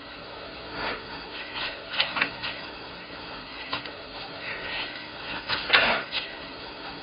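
A cat scrabbling and pawing around a wooden chair: irregular scratching and scuffling of claws on carpet and the chair's legs, in short scattered bursts.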